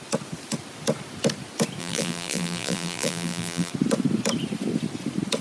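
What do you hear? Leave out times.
A piece of firewood pounding on a log, crushing coffee tied in a cloth bag.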